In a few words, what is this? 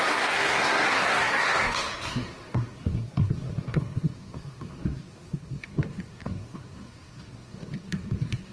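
applause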